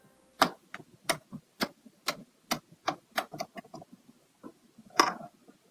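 Wire whisk knocking and scraping against a stainless steel bowl while stirring thick peanut-butter frosting: faint, irregular clicks about three a second, with a louder knock about five seconds in.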